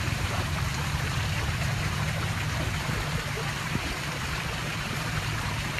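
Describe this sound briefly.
Steady rushing of water with a low, even hum underneath and no break or change.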